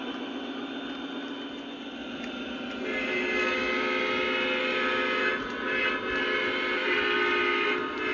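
O-gauge model diesel locomotive running on its track with its onboard engine sound, then sounding its horn in several blasts starting about three seconds in.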